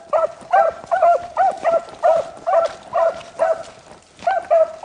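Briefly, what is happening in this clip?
Rabbit-hunting beagles giving voice on a rabbit's track.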